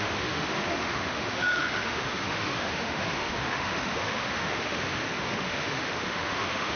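Steady wash of swimming-pool noise: children splashing and kicking in the water, with faint voices in the background and a brief louder sound about one and a half seconds in.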